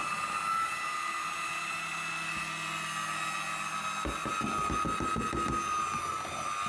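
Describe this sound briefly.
Proctor-Silex electric hand mixer running with a steady whine, its beaters working flour into banana-bread batter.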